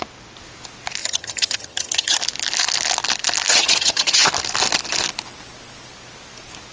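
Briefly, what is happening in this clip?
Foil wrapper of a 2007-08 Fleer Ultra hockey card pack being torn open and crinkled.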